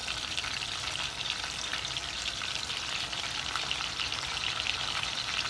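A piece of seasoned beef searing in hot oil in a pot on a gas burner: a steady, crackling sizzle as the outside browns.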